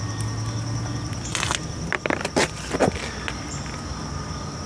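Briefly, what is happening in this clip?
Steady high-pitched chorus of insects trilling without a break.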